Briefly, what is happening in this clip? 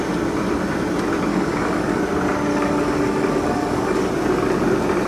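Bridgeport vertical milling machine running with a steady mechanical hum and a held low tone.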